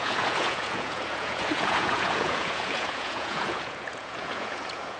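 Shallow water sloshing and splashing around hands holding a snook under the surface, reviving it before release.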